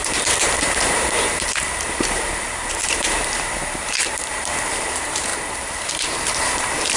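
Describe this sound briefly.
Open flames burning in a fire table's glass-screened hearth.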